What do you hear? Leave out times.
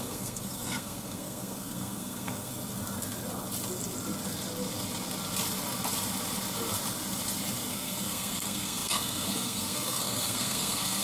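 Meat slices sizzling in a frying pan, the sizzle slowly growing louder as the pan heats.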